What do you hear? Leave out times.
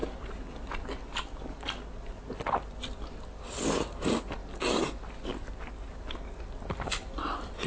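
Close-miked, wet eating sounds: chewing and slurping of noodles and soft pieces in a spicy broth. Irregular small mouth noises run throughout.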